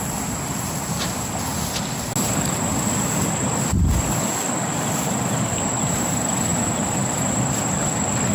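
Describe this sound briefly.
Rural outdoor ambience with a steady high insect drone throughout.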